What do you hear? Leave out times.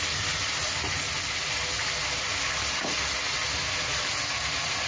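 Raw chicken pieces sizzling in a little hot oil in a metal pot.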